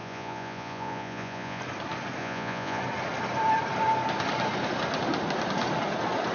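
Small-gauge zoo ride train with a steam-style locomotive approaching and passing, its running growing steadily louder. A thin high whine comes and goes in the first half, and wheels click over the rail joints in the second half as the carriages go by.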